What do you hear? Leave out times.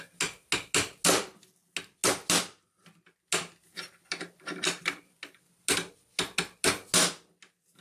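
Ratchet wrench clicking on the nut of the angle grinder's armature pinion, with sharp metal clicks in irregular runs.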